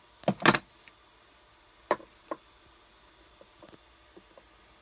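Hand-held network-cable crimping tool squeezed shut on a camera cable: a loud double clack about half a second in, then two lighter clicks a little later and faint ticks of handling.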